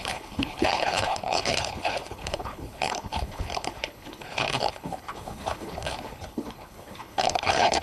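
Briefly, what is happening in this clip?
Piglets nosing and mouthing at a camera in straw bedding, heard as close scraping and rustling against the microphone in irregular bursts.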